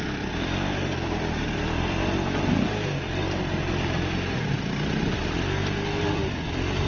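Small ATV engines, a four-wheeler and a three-wheeler, running steadily at idle, with a few brief, light revs.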